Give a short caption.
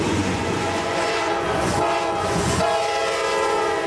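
Diesel locomotive horns sounding long chord blasts.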